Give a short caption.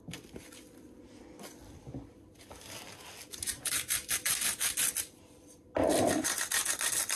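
Hand-twisted pepper grinder grinding peppercorns over a raw ribeye steak.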